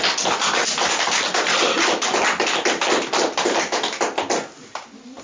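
Audience applauding: many hands clapping quickly and densely, dying away after about four and a half seconds.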